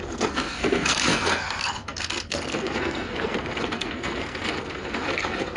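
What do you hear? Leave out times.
Mahjong tiles clattering loudly as they are swept into the centre of an automatic mahjong table.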